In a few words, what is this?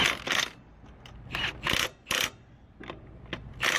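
lug nuts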